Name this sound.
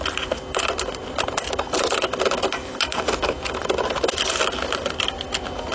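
bolts and bracket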